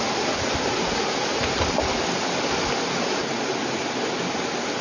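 Small waterfall pouring and splashing over rock boulders: a steady rushing of water. A brief sharp click about two seconds in.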